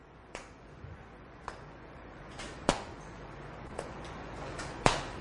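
Footsteps on a hard floor as a person walks slowly: sharp, short taps about once a second, over faint room hiss.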